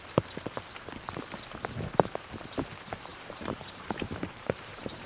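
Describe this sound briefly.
Scattered, irregular light taps and clicks in wet brush, over a faint steady high-pitched insect drone.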